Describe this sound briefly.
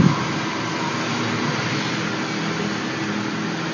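Steady mechanical hum.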